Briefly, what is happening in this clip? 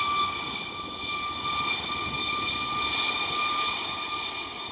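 Boeing 737 MAX 8's CFM LEAP-1B turbofans running as the jet moves along the runway.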